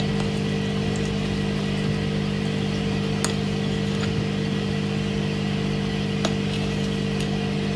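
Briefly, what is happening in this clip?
A few light clicks of a serving spoon against a small serving bowl and the plate as meat juice is spooned over rice, over a steady low hum.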